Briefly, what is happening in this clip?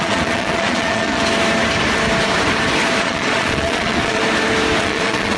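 Hydraulic waste paper baler plant running: a steady machine hum made of several tones.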